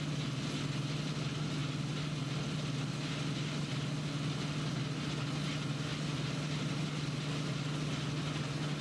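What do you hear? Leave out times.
Claas Dominator 85 combine harvester running steadily under load while cutting grain: a constant low engine hum with the whir of the threshing and cutting machinery.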